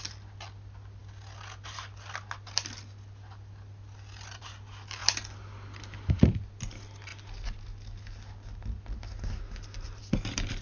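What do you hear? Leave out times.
Scissors snipping through thin black cardstock in short irregular cuts.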